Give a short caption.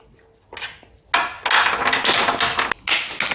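Cordless impact wrench hammering in several short bursts on the front strut top-mount nuts of a Honda CR-X, with clinks and knocks of the socket and tools between bursts.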